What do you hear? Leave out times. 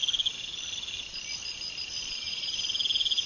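Night chorus of chirping insects, repeating in a regular pattern.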